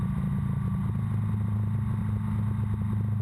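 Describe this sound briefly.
Breezer ultralight's piston engine and propeller droning steadily in flight, heard with airflow noise.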